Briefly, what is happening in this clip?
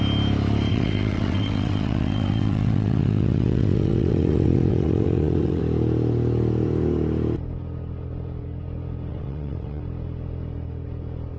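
Small petrol motorcycle-type engine running as the vehicle rides by on the road.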